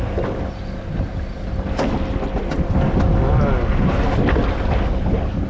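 Wind buffeting the microphone over a small boat at sea, with a steady low hum and water moving against the hull. A single sharp click comes about two seconds in.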